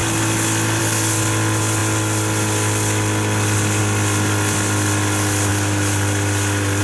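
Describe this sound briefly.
Boat engine running steadily.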